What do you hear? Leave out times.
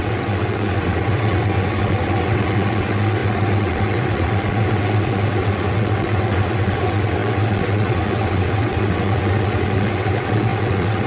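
Marinated pork chops laid into hot oil in a frying pan and sizzling.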